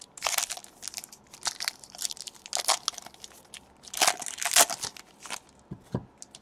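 Foil wrapper of a Panini Spectra football card pack being torn open and crumpled in the hands: an irregular run of crinkling crackles, loudest about four to five seconds in. Near the end come two soft knocks as the stack of cards is set down on the playmat.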